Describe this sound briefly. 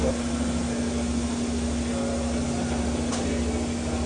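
Steady machine hum with a single held tone, over a low rumble, with a couple of faint clicks.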